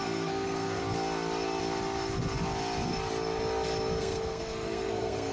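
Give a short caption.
Air spray gun hissing as it sprays tinted varnish.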